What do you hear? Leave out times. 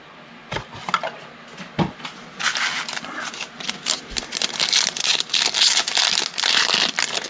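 Packs of 2020 Panini Absolute football cards being opened by hand: wrappers tearing and crinkling in irregular bursts of rustling and clicks.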